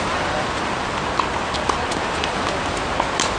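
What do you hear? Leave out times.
Sharp pops of a tennis ball on racket strings and court, a few scattered through.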